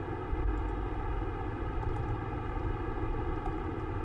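Steady background noise with a faint hum, and a brief low thump about half a second in.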